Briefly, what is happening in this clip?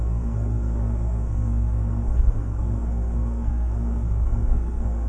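Steady low electrical hum over a faint even hiss.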